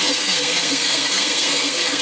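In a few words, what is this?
mixer grinder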